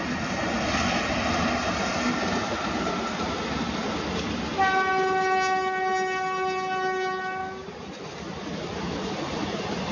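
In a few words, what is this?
train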